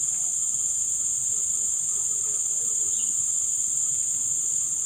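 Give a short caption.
Steady high-pitched insect drone, with a handful of short rising bird calls.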